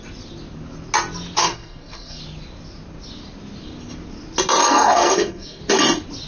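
Metal kitchenware being handled: two light clinks of a plate being set down, then a scrape of about a second as a steel pot and its lid are moved, a loud metallic clank of the lid, and one last light click near the end.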